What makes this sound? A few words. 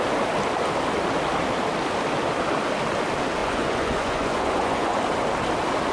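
stream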